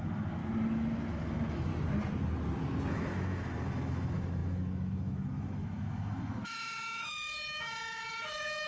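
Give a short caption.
Heavy diesel fire trucks drive past with engines running.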